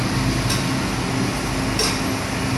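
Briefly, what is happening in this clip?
Steady low machine hum, with light clicks and clinks scattered through it.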